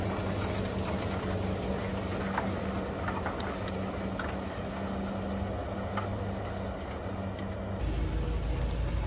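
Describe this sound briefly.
Tractor engine, the Fendt 936, running steadily under load while it pulls a ten-furrow reversible plough through the soil.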